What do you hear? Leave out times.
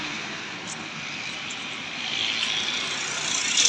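Steady din of diesel bus engines running.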